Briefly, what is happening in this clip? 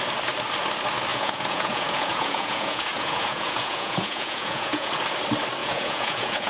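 Pond water gushing steadily through a narrow outlet into a brick drain channel.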